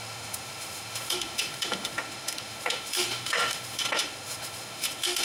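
Scattered light metallic clicks and clinks, about ten over a few seconds and the loudest about three seconds in, as a steel plate is slid onto the splines of a 1995 Harley Sportster's clutch pack.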